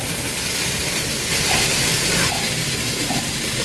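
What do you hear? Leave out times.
Steady hiss of water boiling under a stainless steel steamer pot on a gas burner, with a few faint light taps.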